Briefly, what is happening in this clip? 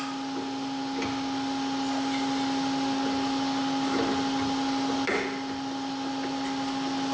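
Three sharp knocks and clinks as a Z-axis stepper motor is handled and set back onto its mount on top of a mill head, over a steady electrical hum.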